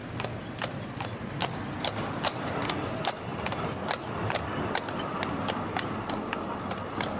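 Shod hooves of a heavy draught horse clip-clopping on the road at a steady walk while it pulls a horse tram, about two to three hoof strikes a second.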